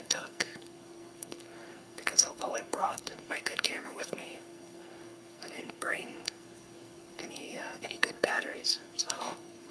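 A person whispering close to the microphone in short phrases with brief pauses, over a faint steady hum.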